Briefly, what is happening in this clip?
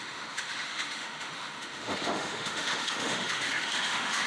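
Steam locomotive and its coaches passing, the running noise and rail clatter swelling as the train approaches.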